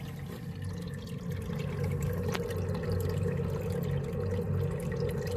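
Water from a garden hose running steadily out of a drain line into a sump basin, heard from down in the pit, a little louder from about half a second in. That the water can be heard running is a telltale sign that the line has good fall and runs downhill without a belly.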